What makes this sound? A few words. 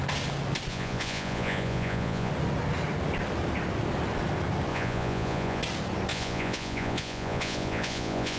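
stick tapping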